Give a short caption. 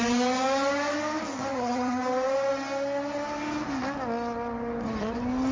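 Motorcycle engine revving hard.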